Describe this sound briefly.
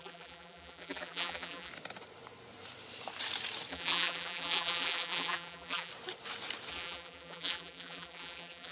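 Chickens scratching and pecking through dry leaf litter: irregular bursts of leaves rustling and crinkling.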